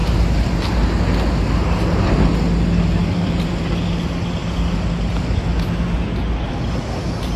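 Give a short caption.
Road traffic: a motor vehicle passes close by.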